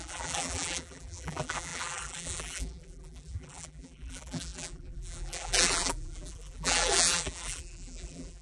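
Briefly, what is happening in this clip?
Paper record sleeves rustling and scraping against each other as a stack of old gramophone records is leafed through, in irregular bursts.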